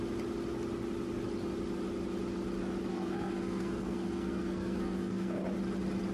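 Mitsubishi Xpander engine idling through an aftermarket racing exhaust, a steady, even drone. A brief small rustle comes about five and a half seconds in.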